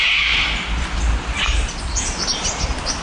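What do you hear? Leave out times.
Sulphur-crested cockatoos screeching.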